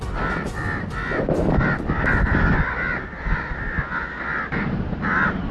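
Crow caws, a quick series of about a dozen short harsh calls, a few of them drawn out longer.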